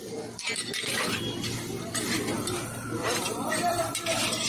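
Metal spatulas scraping and clanking against a large steel wok as chowmein noodles are tossed and stirred; an irregular metal clatter that starts about half a second in.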